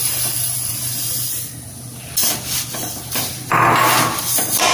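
Sugar poured onto grated carrots in a metal kadhai with a soft hiss, then a perforated metal skimmer stirring and scraping the carrots and sugar against the pan, the scrapes starting about halfway through and loudest just before the end.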